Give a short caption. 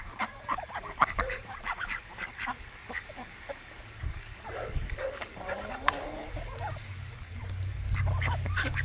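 Ducks quacking while a flock of ducks and chickens peck feed out of an RC truck's bed and trailer, with many quick, sharp clicks of bills and beaks striking the truck.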